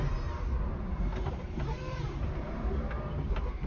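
Electric forklift truck driving and turning: its drive motor whines, the pitch rising and falling, over a steady low rumble, with a few sharp clicks and knocks from the truck.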